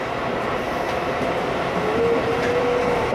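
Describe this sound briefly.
Electric commuter train running on curving track, heard from inside the front car: a steady rumble of wheels on rail with scattered sharp clicks from the rail joints.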